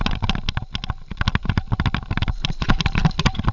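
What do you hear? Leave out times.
Mountain bike riding fast over rough dirt singletrack: a constant clatter of knocks and rattles as the tyres and frame hit roots and bumps, over a low rumble of wind on the microphone.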